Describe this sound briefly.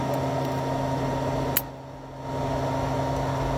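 Steady machine hum, like a fan or air-conditioning unit running in a small workshop.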